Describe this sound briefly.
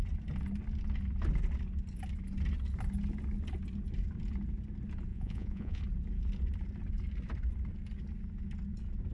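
Daewoo Tico's small three-cylinder engine running as the car drives over a rutted dirt track, heard from inside the cabin: a steady low drone with many clicks and rattles from the jolting body and loose items.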